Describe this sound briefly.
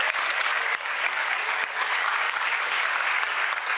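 Audience applauding steadily, a dense even clapping from many people.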